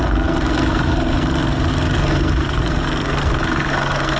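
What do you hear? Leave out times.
Single-cylinder diesel engines of two-wheel walking tractors running under load as they pull loaded trailers through mud and water.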